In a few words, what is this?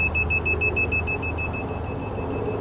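gate opener beeper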